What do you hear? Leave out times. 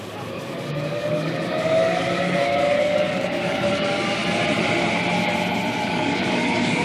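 Sydney Trains Waratah double-deck electric train departing and running past close by, with its traction motor whine rising in pitch as it accelerates, along with wheel and rail noise.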